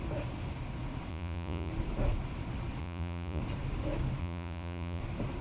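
Car driving on a snow-covered road, heard from inside the cabin: a steady low rumble of engine and tyres, with one louder bump a little over one and a half seconds in.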